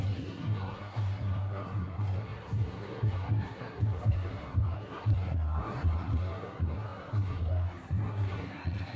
Calgary, AB, Canada - Century bowling
8 December 2015